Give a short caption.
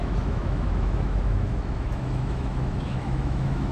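City street traffic.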